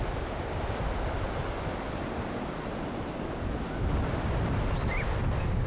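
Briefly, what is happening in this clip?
Sea surf washing onto a sandy beach, with wind buffeting the microphone.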